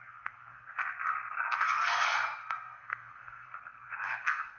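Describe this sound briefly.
Spirit box radio sweep through a small speaker.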